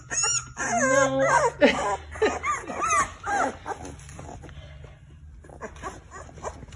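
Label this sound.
puppy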